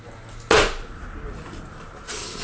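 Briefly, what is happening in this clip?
A cardboard trading-card master case being opened and handled by hand: rustling and scraping of cardboard with scattered sharp knocks.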